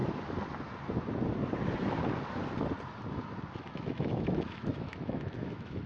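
Wind buffeting a phone microphone on the move: a loud, steady rushing with a heavy low rumble and a few faint clicks.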